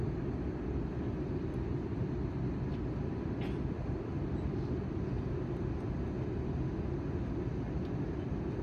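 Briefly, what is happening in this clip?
Steady engine and airflow rumble inside an airliner cabin during descent, even and unbroken, with a faint thin whine above it.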